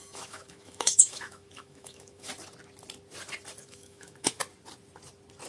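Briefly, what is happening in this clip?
Pink slime mixed with small beads being kneaded and stretched by hand in a glass dish: irregular sticky clicks, crackles and small pops.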